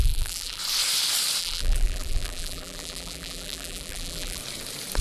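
Trout frying in a pan over a camp stove, a steady sizzle that swells much louder for about a second shortly after the start. There is a single sharp click near the end.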